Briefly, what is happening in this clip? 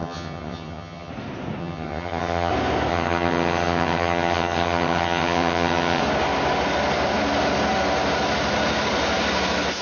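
Norfolk Southern GP33ECO diesel locomotive running as it moves along the track with flat cars, engine drone mixed with wheel noise on the rails.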